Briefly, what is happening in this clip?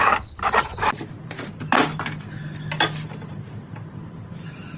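A steel straightedge and wooden boards handled on a wooden workbench: scattered knocks and clicks with short scraping rubs as the rule is laid down and slid into place across the boards.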